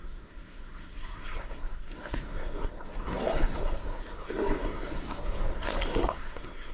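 Water sloshing and swishing as legs wade through a shallow trout stream's current, with a couple of sharp clicks about six seconds in.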